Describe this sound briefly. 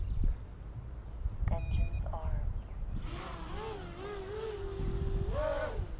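Small quadcopter's brushless motors (DYS BE1806) on a 3S battery sounding three short sequences of startup beeps.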